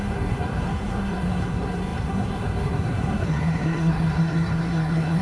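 3D food printer's stepper motors humming steadily as the syringe nozzle extrudes paste and builds up a layer, the hum dropping slightly in pitch about three seconds in as the motion changes.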